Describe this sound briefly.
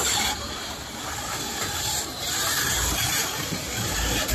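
1/24 scale slot car with a Bobcat 36D motor running laps on a plastic slot-car track: motor whine and the rattle of tyres and pickup on the track, rising and falling as the car comes past.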